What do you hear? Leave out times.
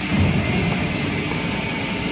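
Enerpat automatic metal swarf baler's hydraulic power unit running with a steady drone and a held whine as the press gate lifts off a compacted block of swarf.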